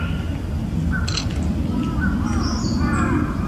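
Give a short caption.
A young male Narcissus flycatcher sings softly in short, repeated phrases of chirps and brief high pips, with a steady low rumble underneath.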